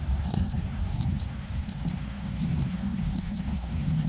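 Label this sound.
cricket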